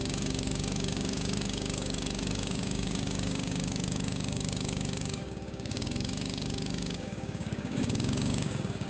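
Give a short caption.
Small petrol engine of a motor-dog (tracked snow tow tractor) running steadily as it warms up after a cold start.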